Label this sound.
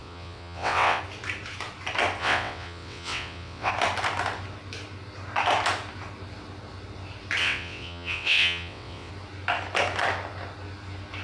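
toy blocks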